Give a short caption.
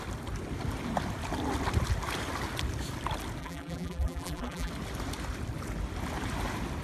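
Wind rumbling on the microphone over water splashing and lapping as dogs swim through a shallow river, with scattered small splashes.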